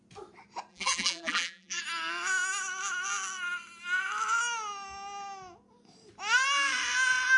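Infant crying after its twin has taken its pacifier: a few short sobs, then a long wail of about four seconds, and a second wail starting near the end.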